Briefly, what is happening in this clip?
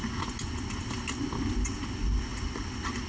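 Mother cat purring steadily while nursing her newborn kittens, a low pulsing rumble, with a few soft thumps.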